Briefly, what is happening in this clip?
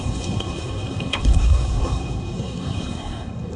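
Meat and tomato stew sizzling in a large metal pan over a wood fire as a metal ladle stirs it.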